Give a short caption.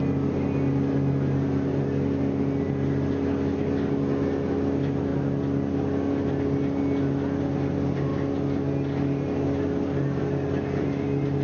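Ferry boat's engine running at a steady cruise, a constant low drone with an even hum.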